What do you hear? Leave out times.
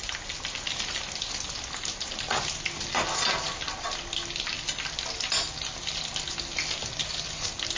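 Crumbed chicken pieces deep-frying in sunflower oil in a steel kadai, a steady sizzle.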